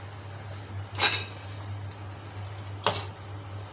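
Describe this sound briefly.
A handful of short sharp clanks of a metal utensil on a wok.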